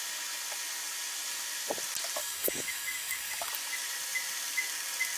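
Leather edge being burnished by hand, rubbed first with a wooden slicker and then with a canvas cloth: faint rubbing with short, faint squeaks repeating irregularly over a steady hiss. One sharp click about two seconds in.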